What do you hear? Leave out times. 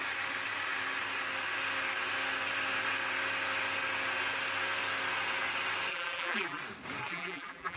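Blend Xtract jug blender running steadily as it blends a fruit-and-milk smoothie.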